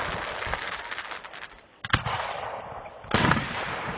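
Aerial firework shells bursting: two sharp bangs, about two seconds in and again just over a second later, each followed by a fading rumble, with the tail of an earlier burst dying away at the start.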